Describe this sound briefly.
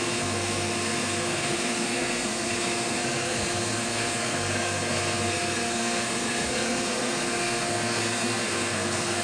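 CNC milling machine cutting a contour toolpath: a steady whine of several tones over an even hiss, with a low rumble that shifts as the cutter passes back and forth.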